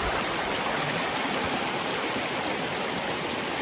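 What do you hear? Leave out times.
Shallow rocky creek flowing over stones and small riffles: a steady rush of running water.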